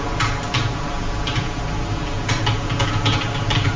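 Keystrokes on a computer keyboard as a word is typed, a sparse, irregular series of clicks. A steady low hum runs beneath.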